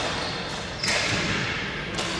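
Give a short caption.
Ball hockey play in a large echoing arena.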